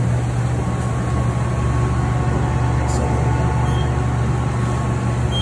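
Steady low hum with a light hiss from a TOSH Logica 03 pad printer standing by, a faint high tone running under it, and a single click near the end.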